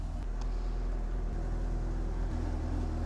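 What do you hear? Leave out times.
A 2015 Suzuki GSX-S750's inline-four engine.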